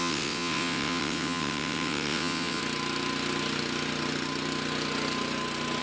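Flymo hover mower's small petrol engine running steadily at constant speed while mowing, with a thin steady whine above the engine note.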